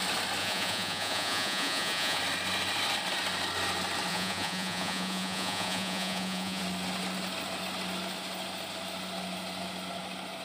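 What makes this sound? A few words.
combine harvester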